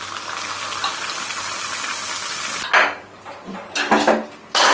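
Paneer candies deep-frying in hot oil in a kadhai, a steady sizzle. About three seconds in the sizzle stops, and a few short, sharp knocks follow, the loudest near the end.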